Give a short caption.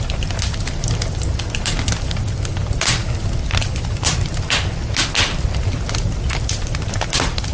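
Wood fire crackling.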